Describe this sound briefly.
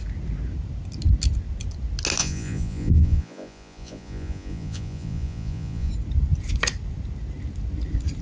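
Metal surgical instruments clicking during suturing: a needle holder and tissue forceps handled against each other, and suture scissors snipping the thread. Scattered small clicks.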